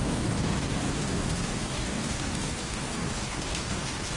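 Steady rain falling on a wet hard surface, with a low rumble underneath that is strongest at the start. It slowly gets quieter.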